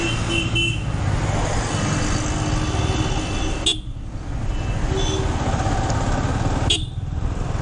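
Yamaha R15 V3's single-cylinder engine running under way, with wind rushing over the helmet-mounted action camera. Short horn beeps sound twice, about a half and five seconds in. The sound cuts off abruptly near the end.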